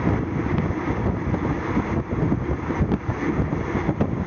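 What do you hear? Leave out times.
Thai express passenger train running at speed, heard from inside a carriage by the window: a steady, loud rumble of the wheels on the track.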